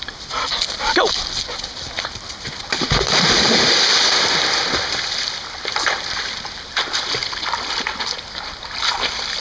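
A dog leaps into a river with a loud splash about two and a half seconds in, followed by a couple of seconds of rushing, churning water as it dives under, then smaller splashes. A short sharp cry comes about half a second in, before the leap.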